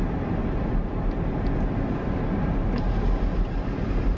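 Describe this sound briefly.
Steady road and tyre rumble with engine hum inside a moving car's cabin.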